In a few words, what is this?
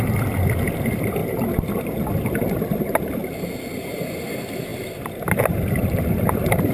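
underwater bubbles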